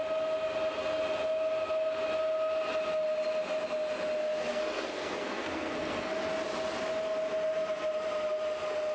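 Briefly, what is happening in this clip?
PKP Intercity ED161 (PESA Dart) electric multiple unit passing close alongside the platform.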